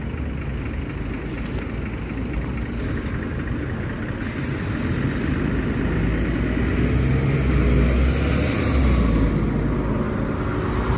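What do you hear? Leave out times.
Diesel engines of articulated city buses running and pulling away among passing cars, the engine note rising as they accelerate.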